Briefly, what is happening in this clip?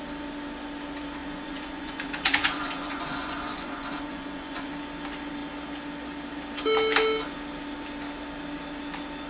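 Scattered keystrokes on a computer keyboard.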